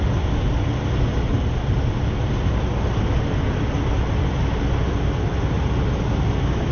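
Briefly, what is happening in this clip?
Steady low rumble of idling diesel semi-truck engines.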